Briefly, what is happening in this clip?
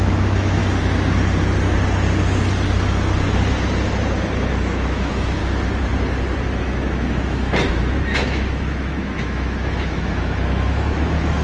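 Steady rumble of engines and traffic.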